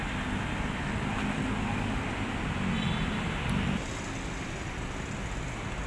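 Steady road traffic noise from busy city traffic, dropping slightly in level about three and a half seconds in.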